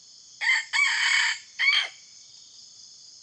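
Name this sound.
rooster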